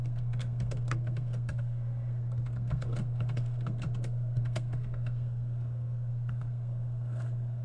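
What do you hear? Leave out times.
Typing on a computer keyboard.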